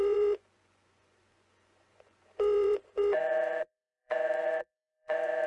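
A telephone ringing in two short double rings, then cut short by a repeating on-off beep, about once a second, like a line's busy tone.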